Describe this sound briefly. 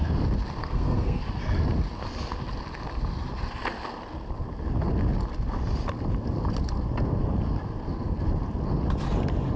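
Wind buffeting the microphone of a camera riding on a mountain bike, a steady rumbling rush, with irregular knocks and rattles as the bike runs over a dirt road and rough singletrack.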